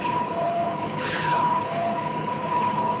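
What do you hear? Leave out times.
Steady high-pitched whine with fainter lower tones from an elliptical stepping machine being worked.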